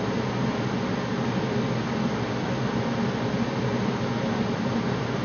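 A heater running, giving a steady fan-like rushing noise with a constant low hum.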